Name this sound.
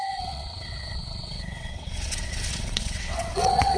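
crickets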